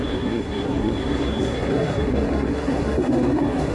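Steady low rumble of a large indoor hall's background noise, with faint voices of other people in the distance.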